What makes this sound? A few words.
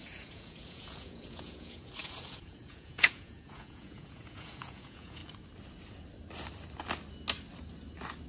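insect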